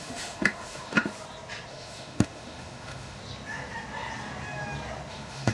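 A handful of sharp metallic clicks, irregularly spaced, as a ball bearing is pressed onto a servo gear's shaft with a drill press; pushing the bearing in is hard going. A faint drawn-out call sounds in the background about three and a half seconds in.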